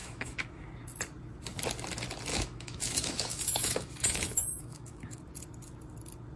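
Small clicks and rustling of costume jewelry being handled and set down on a tabletop, busiest about three and a half seconds in, then dying away to a faint background hum.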